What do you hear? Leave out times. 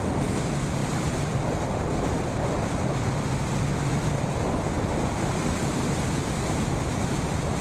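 Steady, unbroken rush of airflow over the microphone of a hang glider in flight.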